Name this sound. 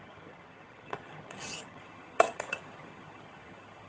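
metal utensil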